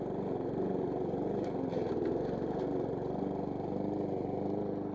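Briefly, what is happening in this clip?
Briggs & Stratton petrol engine of a push rotary lawn mower running steadily while mowing grass.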